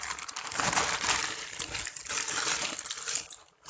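Plastic courier mailer crinkling and rustling as it is handled and squeezed, a dense run of crackles that drops off briefly near the end.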